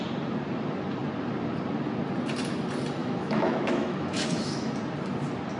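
Scattered clicks and light knocks of a camera tripod being handled as its horizontal arm is taken off and the centre column is set upright, with the loudest knock about three and a half seconds in.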